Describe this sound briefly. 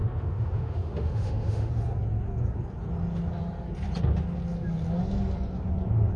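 Lorry's diesel engine running under the cab as the truck manoeuvres slowly, its note rising and falling with the throttle.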